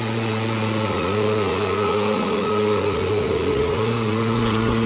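An engine running at a steady idle, a constant low hum that does not change in pitch.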